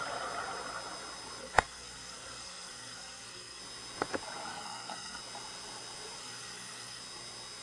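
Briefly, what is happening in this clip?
Underwater scuba sound.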